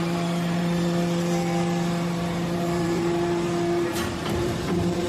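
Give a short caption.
Hydraulic metal-chip briquetting press running under load while the ram compresses metal shavings into a briquette.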